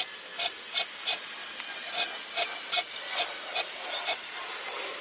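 Hand file stroking across the teeth of an 1886 Henry Disston & Son tenon saw to sharpen them: short, sharp file strokes about two to three a second, with a brief pause near the middle, stopping about four and a half seconds in.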